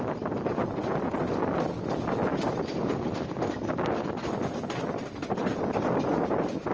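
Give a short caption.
Passenger train coach running through a station yard, heard from an open window: a steady rumble of wheels on the rails with many quick clicks and clatters as the wheels cross rail joints and points.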